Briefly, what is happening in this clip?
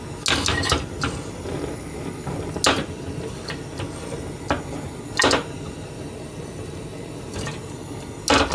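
Scattered sharp clacks and knocks of a frying pan being lifted, tilted and set back on a gas hob's grate while oil heats in it.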